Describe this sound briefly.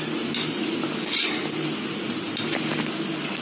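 A few faint clinks and taps of kitchenware over a steady low hum.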